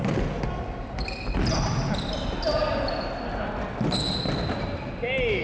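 A futsal ball being kicked and bouncing on a wooden sports-hall floor, three sharp thuds echoing in the hall, with indoor shoes squeaking on the boards. A player gives a short shout near the end.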